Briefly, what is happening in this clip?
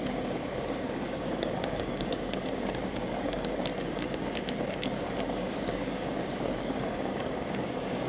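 HO-scale model trolley running along its track, heard from the camera riding on it: a steady whir and rumble of the motor and wheels.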